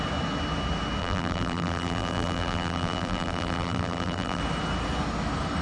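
An R32 New York subway car standing at a station platform with its onboard equipment running: a steady low hum and rumble, with a thin high whine that cuts off about four and a half seconds in.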